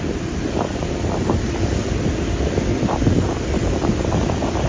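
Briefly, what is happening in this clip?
Wind buffeting the microphone: a steady, rough rumble that flutters irregularly.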